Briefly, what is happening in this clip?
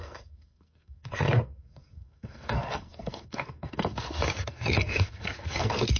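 Small cardboard box being handled and its contents taken out: irregular rustling, scraping and rubbing of cardboard, with a few louder knocks.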